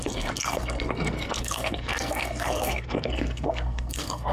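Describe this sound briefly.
Close-miked noodle slurping.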